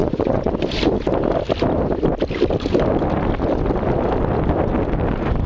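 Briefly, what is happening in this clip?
Wind buffeting the microphone while a kayak is paddled, with the paddle blades repeatedly dipping and splashing in choppy water.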